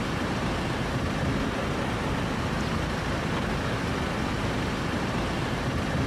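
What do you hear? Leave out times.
Steady city traffic noise: an even hum of engines and road noise, with no single vehicle standing out.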